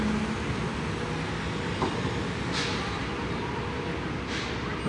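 Steady rumble of vehicle noise with two short hisses a couple of seconds apart, past the middle.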